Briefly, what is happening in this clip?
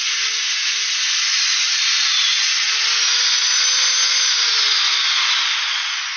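Angle grinder in a chop-saw stand cutting through square steel tube with an abrasive cut-off disc: a loud, steady grinding whine whose motor note sags as the disc bites.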